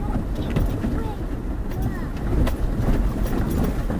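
Four-wheel-drive vehicle driving slowly along a stony stream bed through a rock tunnel: a steady low rumble of engine and tyres, with scattered light clicks of stones and gravel under the wheels.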